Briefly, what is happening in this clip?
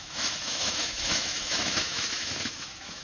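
Ripe jackfruit being cut with a knife and pulled apart by hand: the sticky flesh tears with wet clicks and smacks as the segments and bulbs are pried loose. It comes in spells with short pauses between.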